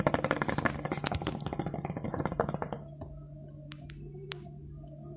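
Hookah water bubbling in a quick crackling gurgle as smoke is drawn through the hose, for about three seconds, then stopping. A faint steady low hum runs underneath.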